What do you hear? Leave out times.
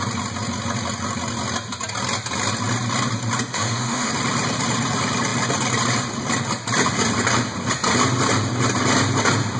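Ford flathead V8 engine idling steadily.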